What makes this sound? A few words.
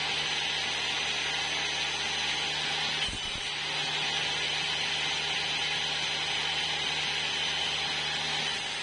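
table saw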